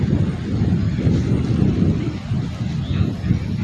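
Low, fluttering rumble of wind buffeting a phone's microphone outdoors.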